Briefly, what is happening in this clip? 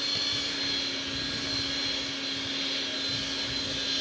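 Electric hand mixer running, its twin beaters whipping a thick yeast batter in a metal bowl.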